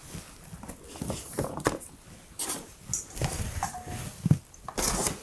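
Tomatoes being handled and set down in a wire basket lined with brown paper bags: irregular paper rustles and soft knocks, the loudest near the end.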